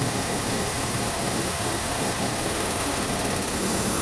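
A string trimmer (weedeater) engine running steadily in the distance under a constant hiss, with a high buzzing that pulses briefly a little past the middle.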